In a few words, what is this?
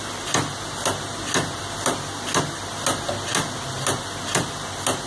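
pendulum clock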